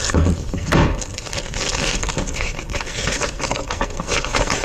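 Thin plastic wrapping crinkling and a paper sheet rustling as a packaged fishing rod rack is unpacked by hand, with one sharp knock about a second in.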